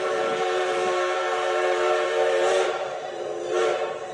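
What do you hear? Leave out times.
Everett Railroad No. 11 steam locomotive's chime whistle blowing the grade-crossing signal: two long blasts, one short and one long.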